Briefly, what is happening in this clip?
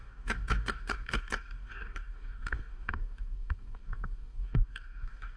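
Paintball markers firing in rapid strings of sharp pops.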